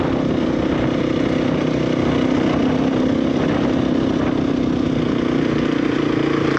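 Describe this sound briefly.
KTM 350 EXC single-cylinder four-stroke dirt bike engine running at a fairly steady speed while being ridden, its note rising and falling slightly.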